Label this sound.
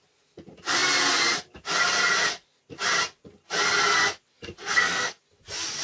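cordless drill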